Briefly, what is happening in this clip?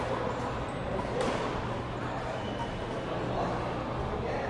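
Badminton rallies in a large sports hall: sharp racket hits on the shuttlecock at irregular intervals.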